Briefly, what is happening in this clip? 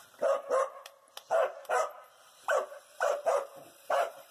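Dog barking at a remote-control toy car in short, sharp single barks that come in bunches.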